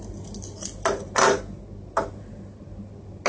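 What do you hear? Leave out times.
Hard plastic toy pieces clacking: a toy fishing rod's plastic hook and small plastic fish knocking together and against the tabletop in a string of irregular clicks and taps.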